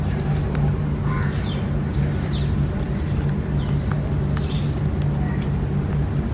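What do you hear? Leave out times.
Handling of iPhone packaging: sharp clicks and light rustles from a charging cable.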